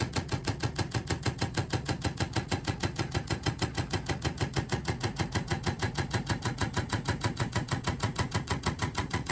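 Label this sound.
hydraulic breaker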